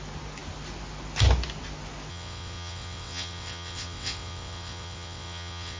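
Handling noise from a small plastic projector cooling fan and its wires. There is one sharp click about a second in, then four or five faint clicks and taps a couple of seconds later.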